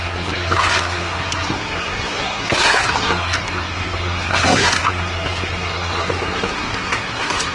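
A big blue catfish thrashing in shallow water, splashing three times about two seconds apart, over a steady background rush of moving water.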